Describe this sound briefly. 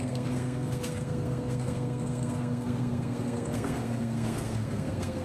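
Scania L94UB city bus running under way, heard from inside the cabin: a steady engine and drivetrain hum with occasional clicks and rattles.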